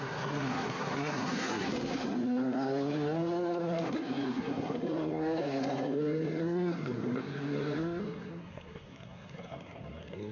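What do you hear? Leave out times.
Rally car engines revving hard on a wet gravel stage, the pitch climbing and dropping sharply again and again with gear changes and lifts.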